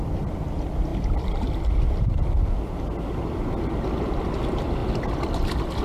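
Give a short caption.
Sea washing over a rocky shore as a steady noise.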